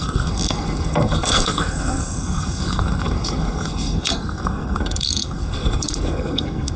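Spinning reel being handled on a fishing rod: scattered small mechanical clicks and rattles, with one sharper click about four seconds in.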